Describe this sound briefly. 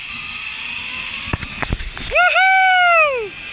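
Zip line trolley pulleys running along the steel cable, a steady high whine that rises in pitch as the rider picks up speed, over wind buffeting the microphone.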